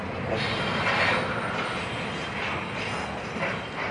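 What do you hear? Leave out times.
Union Pacific intermodal freight train rolling past.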